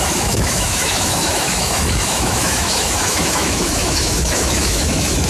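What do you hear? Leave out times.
Heavy rain pouring onto a flooded road: a steady, dense hiss of drops splashing into standing water.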